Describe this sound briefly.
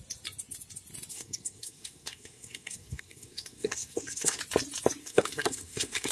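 Curry leaves crackling and popping in hot coconut oil in an aluminium kadai.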